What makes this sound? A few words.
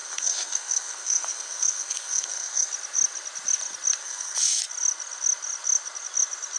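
insects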